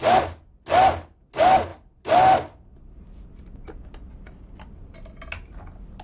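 Vitamix 5200 blender motor pulsed on and off five times in quick succession, each short burst spinning up in pitch as the blade kneads a stiff whole-wheat bread dough. A few faint clicks follow.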